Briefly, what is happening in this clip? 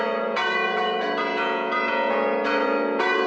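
Bronze church bells of a five-bell ring, rung from a keyboard and heard close up from inside the bell chamber. Several bells swing and strike in quick, overlapping strokes, their tones ringing on into one another without a pause.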